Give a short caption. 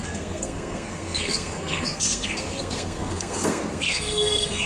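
Budgerigars chirping: scattered short high chirps.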